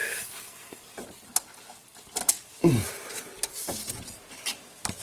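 Scattered light clicks and knocks of someone handling parts and moving about in a small workshop, with a short sound falling in pitch about two and a half seconds in.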